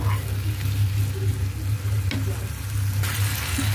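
Vegetables and tofu sizzling in a hot pan as a wooden spatula stirs the stir-fry, with one sharp tap of the spatula against the pan a little past halfway; the sizzle grows brighter near the end. A steady low hum runs underneath.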